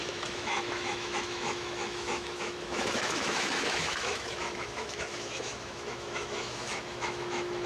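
American bully dog panting rapidly, about three quick breaths a second, with a louder rushing burst of breath about three seconds in.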